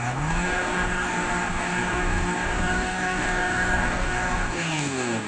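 Komatsu Zenoah 232 two-stroke brush-cutter engine revved up from idle. It climbs to high speed within about a second, holds there steadily for about four seconds, then drops back to idle near the end. The seller says it revs very fast.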